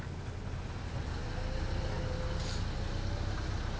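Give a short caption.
A car engine being cranked to start. A few clicks come first.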